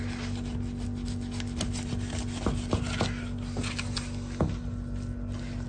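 Butcher's knife rubbing and scraping as it works through beef on a cutting block, with a few light knocks, over a steady low hum.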